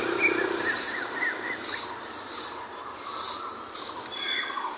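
Small birds chirping in short, quick calls, over soft high swishing sounds that come roughly once a second.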